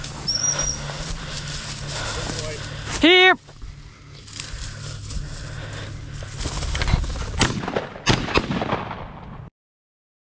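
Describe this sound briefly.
Shotgun firing three shots at flushed birds: one.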